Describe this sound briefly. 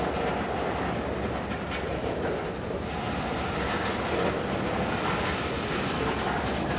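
Freight train cars rolling past at close range: a steady rumble and rattle of steel wheels on the rails, with repeated clacking over the rail joints.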